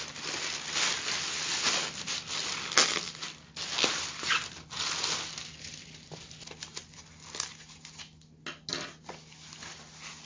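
Plastic mailer bag and foam packing wrap crinkling and rustling as a parcel is opened by hand, busiest in the first half and thinning to lighter rustles and small clicks later.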